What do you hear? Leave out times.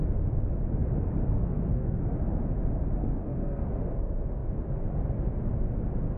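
Steady low rumble of Fagradalsfjall's erupting crater, with no separate bursts standing out.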